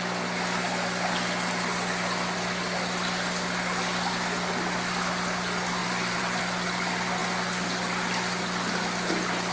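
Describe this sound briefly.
Water from a small rock waterfall trickling steadily into an indoor koi pond, with a steady low hum underneath.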